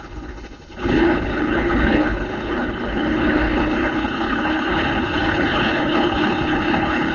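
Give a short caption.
A 1996 Yamaha Kodiak ATV's single-cylinder four-stroke engine running steadily as it rides along a trail.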